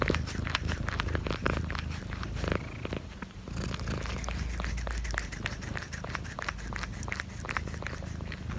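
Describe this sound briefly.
Domestic cat purring close to the microphone, a steady low rumble, with many small wet clicks from its tongue licking an ice cream bar.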